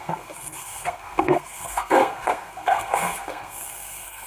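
Close-up handling noise of hair being put up and styled: rustling and rubbing, with a few sharp clicks and knocks. The loudest knock comes about one and a half seconds in, and a cluster follows a little later.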